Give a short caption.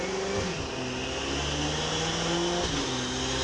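BMW M5's Stage 2-tuned twin-turbo V8 with a TACHYS aftermarket exhaust, heard from inside the cabin, accelerating hard through the gears.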